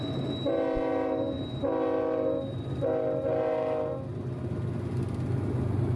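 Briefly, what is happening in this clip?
BNSF freight train's GE ES44C4 diesel-electric locomotives working upgrade with a steady rumble.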